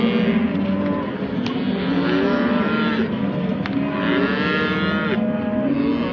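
A large herd of cattle mooing continuously, with many calls overlapping at different pitches, some rising and falling.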